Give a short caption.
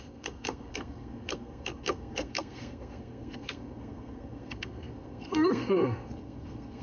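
A quick run of small sharp clicks and taps as the plastic and metal fittings of a Stihl cut-off saw are handled and worked at by hand.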